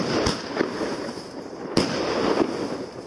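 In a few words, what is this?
firework battery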